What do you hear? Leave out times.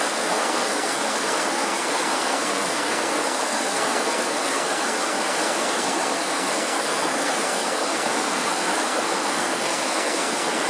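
Shallow mountain stream rushing and splashing over rocks in small rapids: a steady, even rush of water that does not change.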